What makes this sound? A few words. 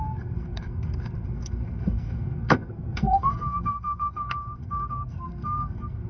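whistling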